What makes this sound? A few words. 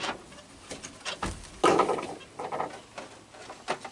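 cookies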